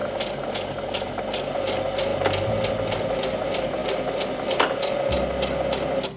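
Sewing machine running steadily as it stitches a seam in polyester tent fabric, with a regular ticking of the needle, then stopping abruptly near the end.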